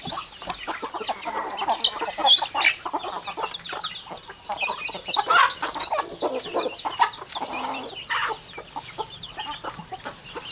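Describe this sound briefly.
A flock of chickens clucking and calling while feeding, many short high-pitched cheeps mixed with lower clucks.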